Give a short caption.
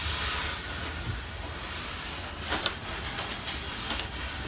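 Cotton rag wiping over a wooden board freshly coated with wipe-on oil-varnish finish, a soft rubbing swish stroke after stroke, during the final wipe-off of excess finish. A few light taps.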